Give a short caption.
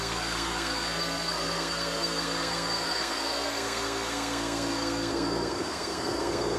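Handheld electric sheet-metal shear running as it cuts sheet metal: a steady motor hum with a constant high whine.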